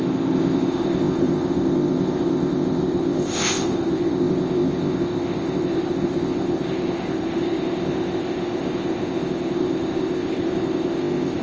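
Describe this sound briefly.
First-generation (Series 1) metro train standing at the platform, its onboard equipment giving a loud, steady hum on one tone over a low rumble.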